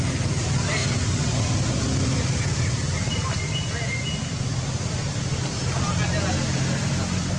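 Steady low engine rumble of a motor vehicle running, with a couple of faint high chirps about halfway through.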